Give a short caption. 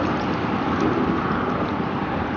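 Steady rumble of road traffic crossing the highway bridge overhead.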